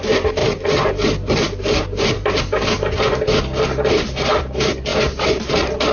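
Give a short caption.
Raw cauliflower being grated on a flat stainless steel hand grater.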